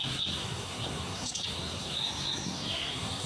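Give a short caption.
Birds chirping: many short, sharp, high-pitched calls in frequent clusters, over a steady low background rumble.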